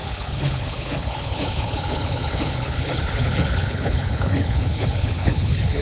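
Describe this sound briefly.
Steam locomotive in SE&CR livery pulling away with a train of coaches: exhaust beats and steam hiss, growing steadily louder as it comes closer.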